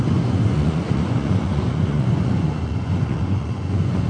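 Steady wind rush and a low engine hum from a Honda CBR1100XX Blackbird motorcycle cruising on the open road, as picked up by a helmet-mounted camera.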